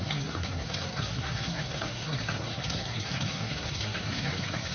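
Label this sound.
deep frying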